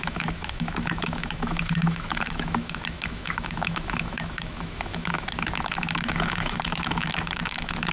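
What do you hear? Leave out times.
Raindrops pattering on an action camera's housing.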